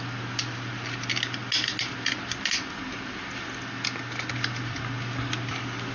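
Small plastic clicks and taps of a compact camcorder being handled as it is lifted out of its padded carrying case, busiest in the first three seconds with two sharper clicks, then a few faint ones. A steady low hum runs underneath.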